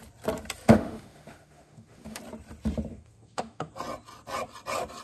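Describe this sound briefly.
Flat steel scraper blade scraping rust and flaking paint off a rusted metal casing in rapid, dense strokes.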